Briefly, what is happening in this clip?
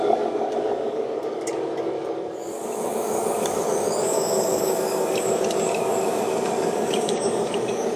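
Radio-controlled scale model trucks and construction machines running, a steady engine-like drone.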